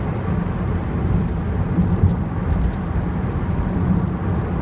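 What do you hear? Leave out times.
Interior sound of a 2005 Peugeot 206 1.4 HDi on the move: its 8-valve common-rail turbo-diesel running, with tyre and road noise, heard from inside the cabin as a steady low drone with no revving.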